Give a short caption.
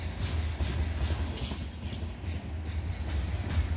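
Freight train tank cars rolling past close by: a steady low rumble of wheels on rail.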